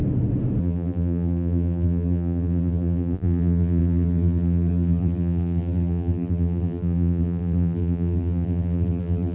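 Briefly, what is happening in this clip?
Steady in-flight cabin noise of a Boeing 787 airliner.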